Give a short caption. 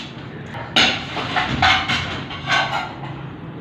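Dishes and metal pans clinking and knocking as they are picked up and carried, in two short bursts of clatter with one brief ringing clink.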